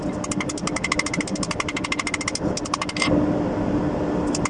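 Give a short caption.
Hammer blows on red-hot spring steel on an anvil, the anvil ringing with each strike. A quick run of light blows comes first.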